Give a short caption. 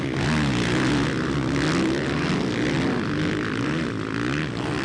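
Motocross dirt bike engines running hard on a track, the pitch rising and falling rapidly with throttle and gear changes.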